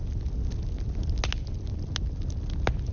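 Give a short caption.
Crackling wood fire.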